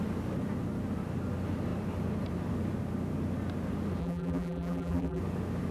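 Steady low drone of a tour boat's engine under way, with the rush of water and wake along the hull.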